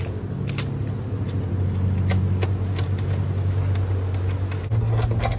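Scattered light metallic clicks and taps of a hand tool and fingers working at the ignition coil's mounting bolts, over a steady low hum.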